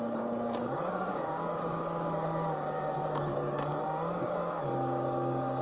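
Backhoe loader's diesel engine running, its pitch stepping up and down a few times as the revs change.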